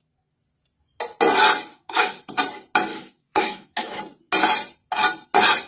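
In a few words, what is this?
spatula on pan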